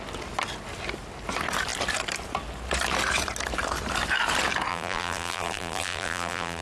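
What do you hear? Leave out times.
Wooden spatulas stirring a big steel tray of shellfish and seafood.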